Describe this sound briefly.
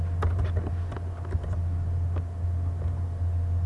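Steady low hum with scattered clicks and taps of a computer keyboard and mouse as figures are typed into a form.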